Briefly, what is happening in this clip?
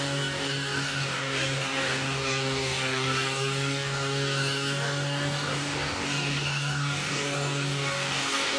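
Holden VN Commodore doing a burnout: the engine is held at steady revs while the spinning rear tyres squeal in a wavering, shifting screech over the engine drone.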